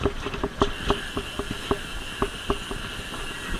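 Bicycle rolling across a steel hanging footbridge, the deck clanking under the tyres in irregular knocks, several a second, each with a short metallic ring. The knocks thin out toward the end.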